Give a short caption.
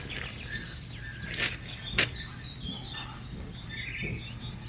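Small birds chirping and twittering.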